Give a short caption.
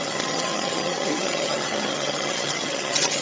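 Steady mechanical whirring with a faint steady hum, and a couple of soft clicks.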